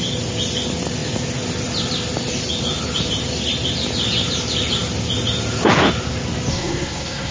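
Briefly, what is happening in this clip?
Small birds chirping in short, quick runs over a steady hiss.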